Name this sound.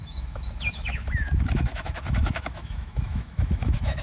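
scraping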